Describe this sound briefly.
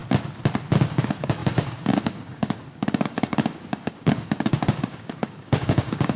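Aerial fireworks display recorded on a smartphone: a dense, continuous barrage of shell bursts, bangs and crackle with a deep rumble.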